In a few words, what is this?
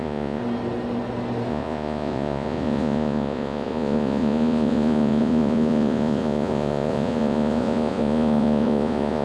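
port machinery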